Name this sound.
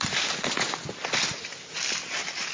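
footsteps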